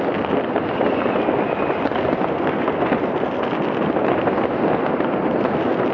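Dense, unbroken crackling of many firecrackers and fireworks going off at once all around, blending into a steady din of overlapping bangs with no single blast standing out.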